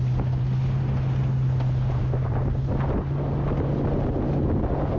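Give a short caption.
Boat engine running steadily.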